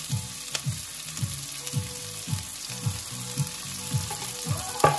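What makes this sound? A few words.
frying food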